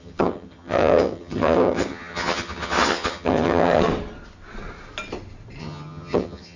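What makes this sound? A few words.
cutlery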